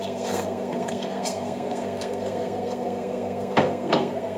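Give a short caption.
Eating sounds: noodles slurped and chewed, with short sharp slurps and mouth smacks.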